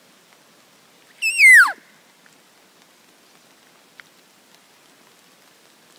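A single cow-elk mew call about a second in: a loud, high whistle that rises briefly, then slides steeply down in pitch, lasting about half a second.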